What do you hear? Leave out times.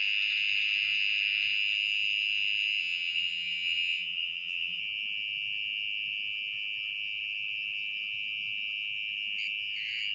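Mole cricket singing from its burrow.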